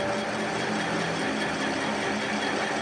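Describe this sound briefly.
Metal lathe running steadily, turning a truck differential housing while a single-point tool bores out the weld-repaired bearing seat; a steady machining noise over a low hum.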